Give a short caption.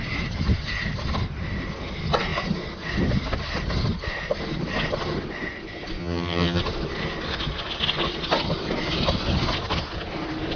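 Mountain bike ridden along a dirt trail: a steady rumble of tyres and wind on the microphone, with the bike's rattles and knocks over bumps.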